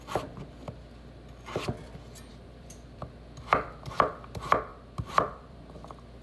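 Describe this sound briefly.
Kitchen knife chopping a peeled potato on a wooden cutting board.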